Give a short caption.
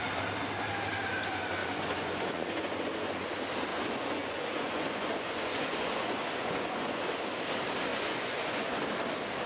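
Union Pacific freight train passing close by.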